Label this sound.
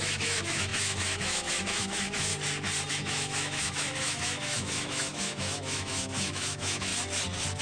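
scrub brush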